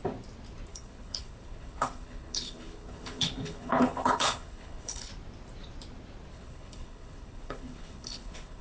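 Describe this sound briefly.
Eggs cracked against the rim of a jug.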